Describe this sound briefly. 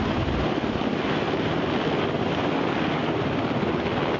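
Sikorsky UH-60 Black Hawk helicopters running loud and steady as they lift off and hover low, the twin turboshaft engines' whine blended with the rotor blades' noise.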